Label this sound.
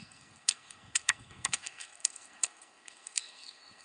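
roasting cashews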